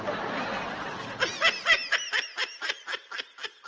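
A person laughing: a breathy stretch, then a run of short 'ha' bursts, about five a second, that fade out near the end.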